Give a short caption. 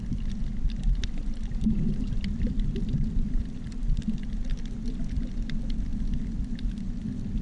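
Underwater sound picked up by a GoPro sealed in its waterproof housing: a steady, muffled low rumble of moving water with scattered faint clicks throughout.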